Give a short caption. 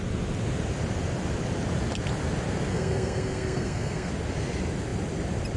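Steady low rumble of wind on the microphone mixed with ocean surf washing over the rocks.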